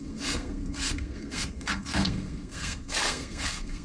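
Repeated rough scraping strokes, about two a second, as ash is cleaned out of a solid-fuel boiler, with two sharp knocks about two seconds in.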